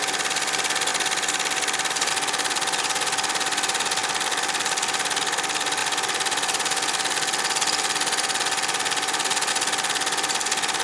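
Film projector running: a steady, rapid mechanical clatter with a constant hum.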